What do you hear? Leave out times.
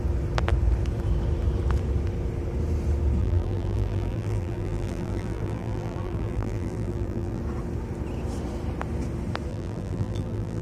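City bus engine heard from inside the cabin: a steady low rumble with a faint steady hum.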